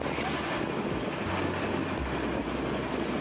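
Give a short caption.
Steady outdoor city street noise, a dense even rush with wind rumbling on the microphone underneath.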